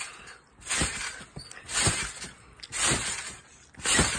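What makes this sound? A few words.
trampoline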